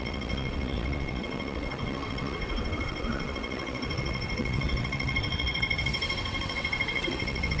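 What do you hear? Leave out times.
Hong Kong pedestrian crossing's audible signal beeping rapidly on a high pitch, the quick pace that marks the green man, over the low hum of street traffic.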